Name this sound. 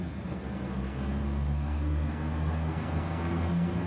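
rally car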